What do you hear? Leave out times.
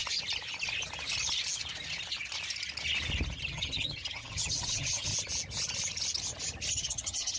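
A flock of budgerigars chattering and chirping nonstop in a dense, high-pitched twitter.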